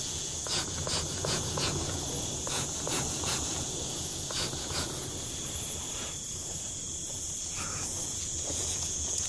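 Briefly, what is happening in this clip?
Steady, high-pitched chirping of night insects.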